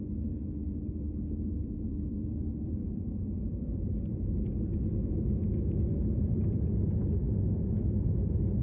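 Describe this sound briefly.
Jet engines of an Airbus A320-family airliner, heard from inside the cabin while taxiing onto the runway.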